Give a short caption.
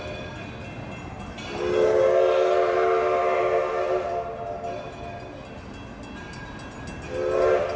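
Steam locomotive whistle blowing a series of blasts, each a chord of several tones at once.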